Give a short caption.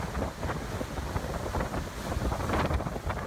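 Hurricane-force wind blowing in strong gusts and buffeting the microphone.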